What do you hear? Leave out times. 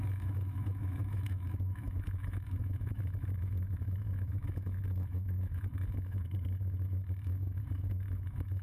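Wind and road rumble on a seat-post-mounted GoPro Hero 2 in its housing while the bicycle is ridden: a loud, steady low rumble.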